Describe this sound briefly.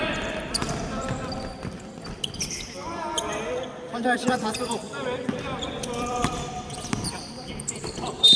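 A basketball bouncing on a hardwood gym floor during a game, with players shouting to each other, in a large sports hall.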